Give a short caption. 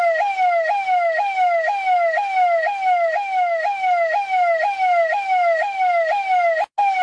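Delhi Police car siren, first in a high-low two-tone pattern.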